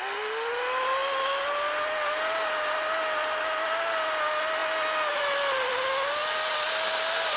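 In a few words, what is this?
chainsaw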